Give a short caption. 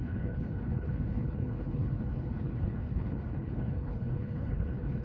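Steady rumble of an airliner cabin, with the jet engines' even drone and a faint steady whine over it.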